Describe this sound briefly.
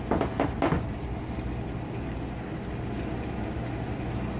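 Seafood sizzling in a skillet while a spoon knocks and scrapes against the pan in short clusters as it is stirred.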